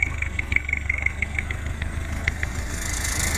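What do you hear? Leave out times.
Mitsubishi Fuso Canter dump truck's diesel engine running steadily at low revs as the loaded truck creeps slowly over dirt.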